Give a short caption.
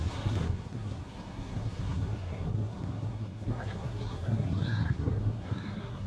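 Wind buffeting the microphone in a loud, uneven low rumble.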